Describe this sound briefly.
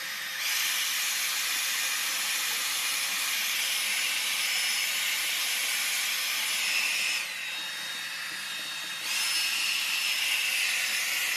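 Handheld hair dryer blowing steadily with a high motor whine over the rush of air.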